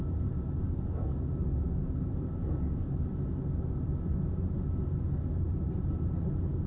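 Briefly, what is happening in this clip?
Steady low rumble of a BLS RABe 515 electric multiple unit running along the track.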